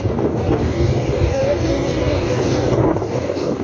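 Tour boat under way: its engine gives a steady low drone and hum, mixed with wind and water noise.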